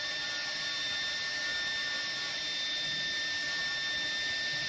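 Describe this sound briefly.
Two 3 kW water-cooled spindles of a double-head CNC wood router running at speed while their bits engrave grooves into a panel. The sound is a loud, steady, high-pitched whine with cutting noise.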